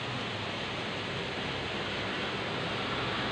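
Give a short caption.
Heavy rain: a steady rushing hiss of downpour and running water.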